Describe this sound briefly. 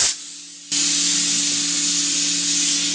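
Steady low workshop hum, with faint clicks and rubbing as small steel collet blanks are handled and worked in a bench vise.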